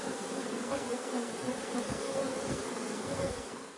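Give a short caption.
A swarm of honeybees buzzing steadily around a traditional log hive opened for its combs to be cut out.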